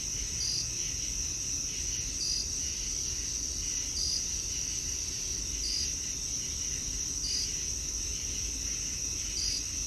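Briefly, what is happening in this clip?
Crickets trilling steadily, high-pitched.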